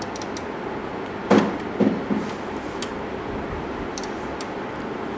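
Steady background hiss with a quick run of light clicks at the start, a dull knock about 1.3 s in and softer knocks just after, then a few more clicks. This is bench test equipment being handled and adjusted.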